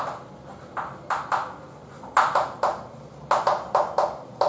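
Chalk writing on a blackboard: a string of short, irregular taps and scratches as the chalk strikes and drags across the board.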